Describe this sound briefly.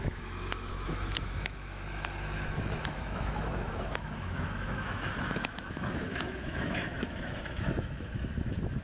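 Wind rumbling on a phone microphone, with frequent light clicks and knocks throughout.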